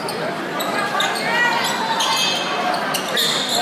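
Basketball game sounds on a hardwood gym court: the ball bouncing, short high sneaker squeaks, and voices from players and spectators.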